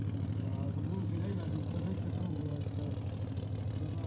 Soundscapes > Other
Wildcards Drag Race 2025
Left: DPA 4055 Kick-Drum Microphone Right: AUDIX D6 Portable audio recorder: Sound Devices MixPre-6 II Wildcards Drag Race, which took place on August 17, 2025, in Estonia, on the grounds of the former military airfield in Klitsi. I carried out several tests with different microphones and various setups. This particular clip was made using one specific configuration.
2025, Drag, Wildcards, Race